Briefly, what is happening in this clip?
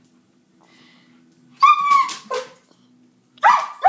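A dog barking in play while chasing a laser pointer dot.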